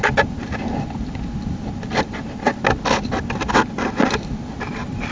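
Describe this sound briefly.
Badger moving right by the trail camera.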